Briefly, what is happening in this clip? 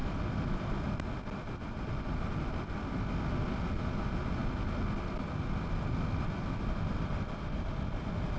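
Yamaha MT-03 motorcycle running steadily at highway speed, with heavy wind buffeting on the rider's microphone.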